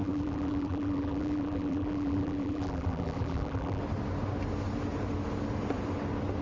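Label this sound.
machine hum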